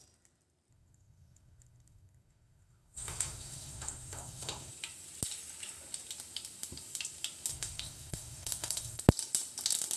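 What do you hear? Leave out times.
Hot oil in a steel pot.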